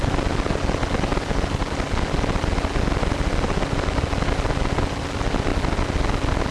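Steady loud hiss of noise with a faint low hum underneath, unchanging throughout.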